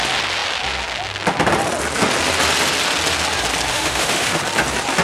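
Fireworks hissing and crackling as they shower sparks, a steady rain-like hiss broken by sharp pops and bangs, the loudest about one and a half seconds in.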